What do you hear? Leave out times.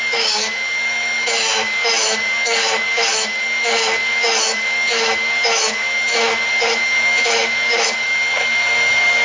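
Drill Doctor XP2 drill bit sharpener running with a steady whine while a drill bit's point is ground on its sharpening wheel.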